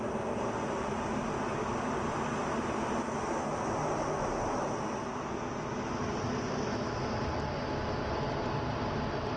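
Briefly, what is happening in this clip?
Steady jet engine and airflow noise inside an F-16 fighter's cockpit during display manoeuvres.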